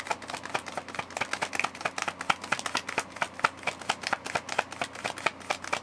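A tarot deck being shuffled by hand: a fast, steady run of crisp card-edge clicks that stops near the end.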